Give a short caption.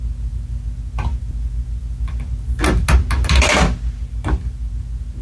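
Lego bricks clicking and tapping as they are handled and pressed onto a brick-built display stand.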